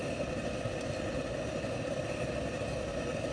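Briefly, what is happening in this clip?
Steady loud roar of commercial kitchen equipment, the running gas range and its extraction, with a strong even hum in it and a faint click or two.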